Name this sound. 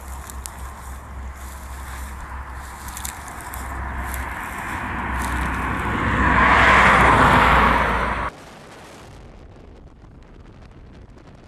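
motorcycle engine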